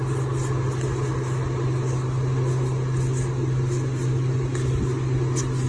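A steady low mechanical hum, like a fan or air conditioner, runs throughout. Over it, faint light ticks and rustles of baseball cards slid one by one from hand to hand.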